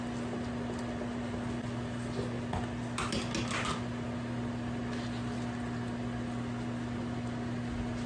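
Steady low hum of a running kitchen appliance, with a quick run of sharp clicks and knocks about three seconds in.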